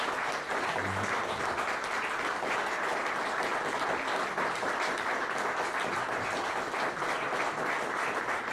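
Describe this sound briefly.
Audience applauding: dense, steady clapping from many hands that starts abruptly and keeps up without a break.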